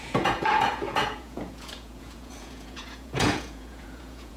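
Rummaging in a lower kitchen cabinet: a few quick knocks and clacks of things being moved in the first second, then a single louder knock about three and a half seconds in.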